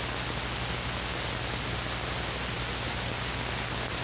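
Steady hiss with a low hum underneath, the background noise of an old film soundtrack with no voice on it; one faint click about four seconds in.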